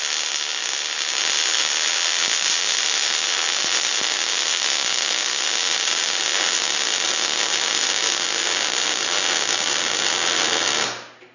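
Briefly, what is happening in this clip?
MIG welding arc on butted steel plate, a steady crackle with many fine snaps, the welder set at 19 volts and 200 inches per minute wire feed.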